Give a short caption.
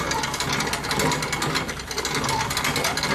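Hand winch ratcheting steadily, a dense run of clicks, as it hauls the catamaran's mast upright.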